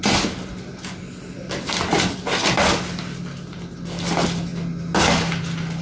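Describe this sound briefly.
Hemp seed being scooped from a plastic bowl with a plastic scoop and poured into a zip-lock plastic bag: the scoop scraping through the seed and the seed sliding into the bag, with about four sharp knocks of the scoop along the way.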